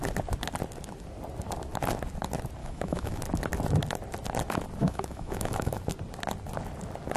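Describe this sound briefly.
Shaving cream foam worked close up against binaural microphones, crackling and popping in quick, irregular clicks.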